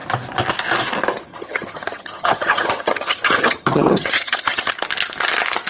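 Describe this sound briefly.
Foil blind-bag packet crinkling and crackling as it is handled and unwrapped by hand, with dense small clicks throughout.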